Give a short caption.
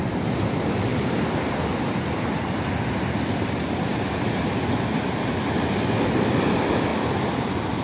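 Ocean surf breaking onto a sandy, rocky beach: a continuous rush of waves that swells and eases slowly as each set comes in.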